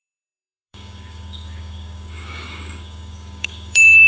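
Silent for the first second, then a steady low electrical hum with faint hiss. There is a faint click near the end, and a click and a high beep start just as it ends.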